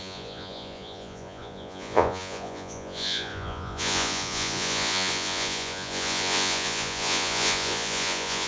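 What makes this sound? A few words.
plastic bag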